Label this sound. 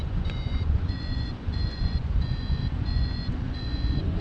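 variometer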